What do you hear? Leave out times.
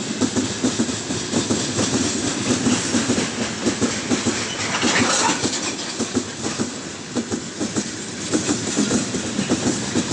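Freight wagons of a long, heavy mixed freight train rolling past: a steady rumble with wheels clattering over the rail joints.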